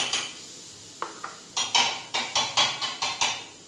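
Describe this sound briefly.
A spatula scraping and tapping on a stovetop griddle plate in two quick runs of strokes.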